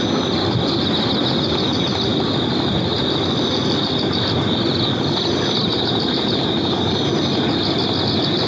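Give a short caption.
Night insects chirring steadily in one constant high trill, over a steady low background noise.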